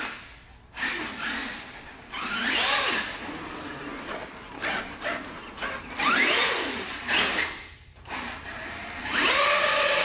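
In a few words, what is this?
RC truck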